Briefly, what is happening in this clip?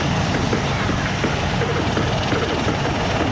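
AH-64D Apache attack helicopter flying a manoeuvre display overhead: the rotor and twin turboshaft engines give a steady, unbroken noise throughout.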